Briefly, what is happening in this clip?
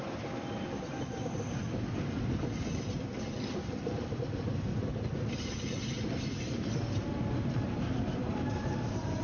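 A diesel-electric locomotive hauls a passenger train past, with steady engine and wheel-on-rail noise.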